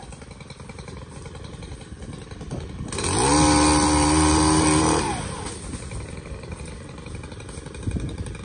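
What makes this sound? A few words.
pole saw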